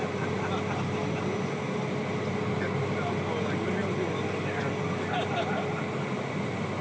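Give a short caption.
Cessna Citation's turbofan engines running at taxi power, heard inside the cabin: a steady noise with a constant mid-pitched whine.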